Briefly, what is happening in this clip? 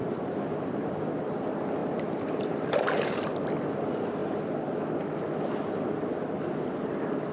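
Steady wind and water noise while a fish is played on a bent rod.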